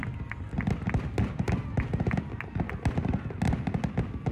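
Aerial fireworks display in a dense barrage: many overlapping shell bursts, several bangs a second, with crackling and a low rumble between them.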